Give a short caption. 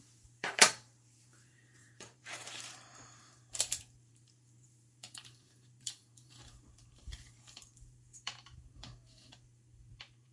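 Scattered light clicks and taps of craft tools being handled on a work table while polymer clay tiles are cut apart.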